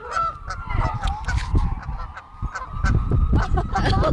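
A flock of Canada geese honking, many short calls overlapping one another. A low rumble joins about three seconds in.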